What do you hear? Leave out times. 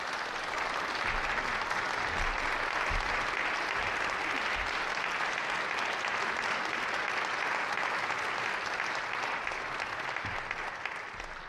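Audience applauding.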